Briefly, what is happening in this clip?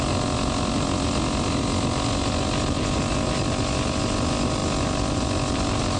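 Onboard sound of a dirt-track race car's engine running hard at nearly steady revs, the pitch barely changing, over a constant low rush of wind on the open cockpit.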